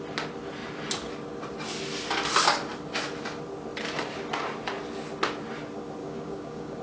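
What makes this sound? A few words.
food handling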